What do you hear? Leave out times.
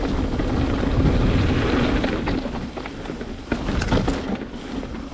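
Wind rushing over the microphone and the tyres of a Trek Remedy full-suspension mountain bike rolling fast down a dirt downhill trail, a steady low rumble and hum.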